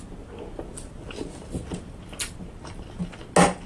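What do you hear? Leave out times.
Close-up eating sounds.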